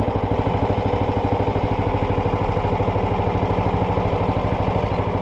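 Small fishing boat's engine running steadily with a fast, even throb.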